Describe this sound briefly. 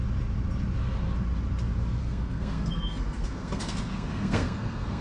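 CTA Yellow Line rapid-transit railcar heard from inside the cab end: a steady low rumble.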